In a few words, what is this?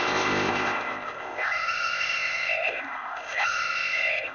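crowd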